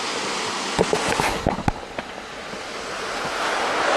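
Steady wind and outdoor hiss on a body-worn camera's microphone, with a quick run of five or six sharp clicks and knocks about a second in, from the worn camera or gear being jostled. The hiss slowly swells near the end.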